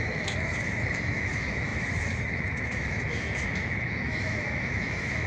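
Muddy floodwater flowing steadily, a constant rushing noise, with a steady high-pitched whine over it.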